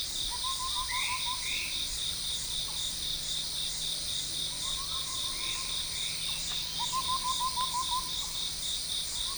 中路坑, 埔里鎮桃米里 - Bird calls
Early morning, Bird calls, Croak sounds, Dog chirping
Puli Township, Nantou County, Taiwan